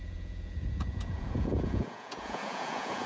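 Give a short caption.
Suzuki Carry truck's small three-cylinder engine idling, heard from inside the cab, with a few plastic switch clicks as the heater blower fan switch is turned.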